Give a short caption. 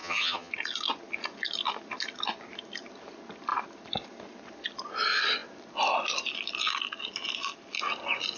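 Close-up chewing and biting of crispy fried chicken, its battered crust crunching in many sharp crackles.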